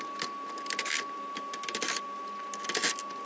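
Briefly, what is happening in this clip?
Cordless power driver running in short bursts, backing out the fasteners that hold the Toyota Safety Sense sensor to a plastic truck grille, with clicks and rattles of the plastic parts in between.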